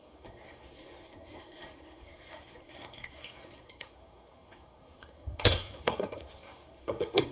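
Silicone spatula stirring a thin liquid of yeast, sugar, warm milk and water in a plastic bowl, with faint scrapes and small splashes. Just before five and a half seconds in there is a loud knock as the spatula is set down on the counter, then a few more knocks near the end.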